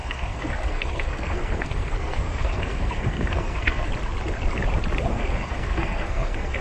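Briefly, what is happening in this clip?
Small mountain stream babbling steadily over stones, with a low rumble underneath.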